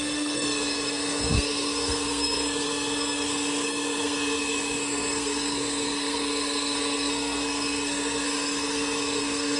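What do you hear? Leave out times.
Homemade vacuum cleaner driven by a hair dryer's fan motor, running steadily: a constant hum with a thin high whine.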